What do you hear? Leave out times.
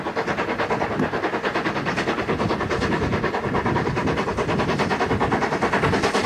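Passenger carriages rolling past, wheels clicking steadily over the rail joints.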